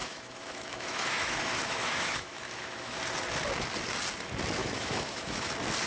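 Loud rustling and crackling noise that cuts off sharply about two seconds in, then goes on more quietly.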